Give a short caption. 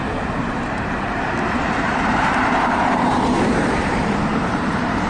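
City road traffic.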